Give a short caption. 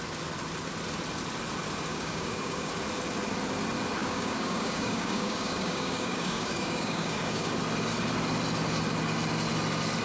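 John Deere 9560 STS combine running at close range, its engine and machinery making a steady drone that grows gradually louder as it comes nearer.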